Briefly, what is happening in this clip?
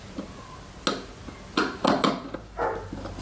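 A hand screwdriver driving the screws of a metal cover plate into a steel switch box: sharp metal clinks and taps, with runs of quick ticking and scraping as the screws turn.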